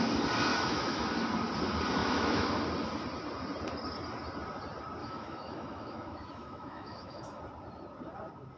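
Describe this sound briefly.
Jet airliners passing low overhead on landing approach, one after another. The first one's engine noise is loud with a slowly shifting whine.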